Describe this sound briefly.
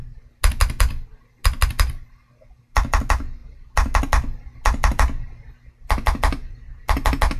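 Typing on a WK870 tenkeyless mechanical keyboard with stock Gazzew U4Tx tactile switches and Cherry-profile PBT keycaps: runs of quick keystrokes with short pauses between them.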